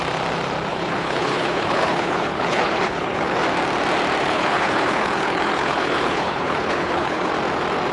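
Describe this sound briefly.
Suzuki Raider 150 carburetted motorcycle running steadily on the road, its engine hum mixed with steady road and wind noise.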